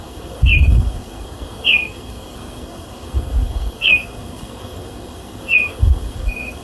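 American robin giving short, slightly falling chirps, about six spread over several seconds, with three dull low thumps in between as it knocks against the window glass.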